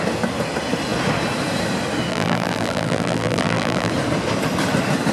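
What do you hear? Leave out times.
CSX intermodal freight cars rolling past: a steady rumble of steel wheels on rail, with clacks repeating as the wheels cross rail joints and a few brief high-pitched wheel squeals.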